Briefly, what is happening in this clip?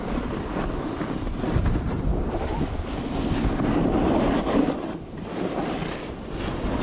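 Snowboard scraping and sliding over groomed snow during a run, mixed with wind rushing over the camera microphone.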